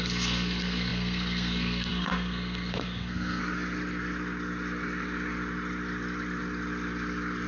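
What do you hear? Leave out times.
A steady electric hum with a soft watery hiss runs throughout.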